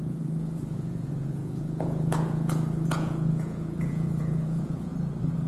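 Saddled horse walking on a sand arena: a quick run of four sharp clicks about one and a half seconds in, over a steady low hum.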